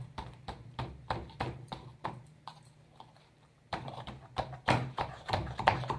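Quick light taps of a spoon on a plastic funnel, knocking baking soda through it into a plastic bottle, about three or four taps a second. They pause for about a second past the middle, then come faster and louder.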